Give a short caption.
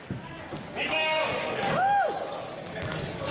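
Basketball bouncing on a hardwood gym floor during live play, with several brief sneaker squeaks. Players' and spectators' voices run underneath, and the gym's echo carries it all.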